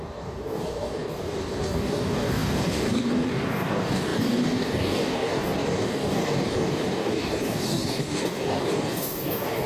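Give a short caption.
ICF-built multiple-unit passenger train passing close by, its wheels clattering on the rails with many sharp clicks.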